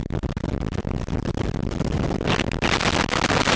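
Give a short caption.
Storm-force wind gusting across the microphone.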